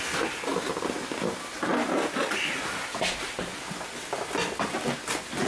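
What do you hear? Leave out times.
Handling noise of a foam-board panel being fitted and pressed onto a 3D printer's frame: irregular light taps, rubs and crinkles.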